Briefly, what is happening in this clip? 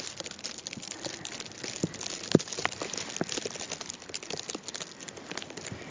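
Dense, irregular crackling and crinkling right at the microphone.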